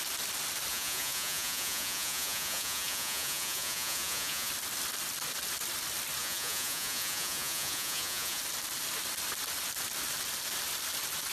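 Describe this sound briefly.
Heavy typhoon rain falling steadily: a dense, even hiss of rain on the ground, with a few sharper drop ticks now and then.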